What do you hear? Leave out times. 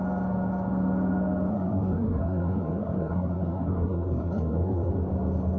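Gong bath: large gongs played continuously, a dense, steady wash of overlapping ringing tones.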